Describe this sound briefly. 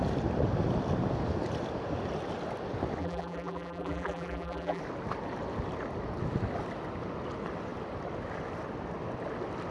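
Steady wash of shallow surf over sand, with wind on the microphone.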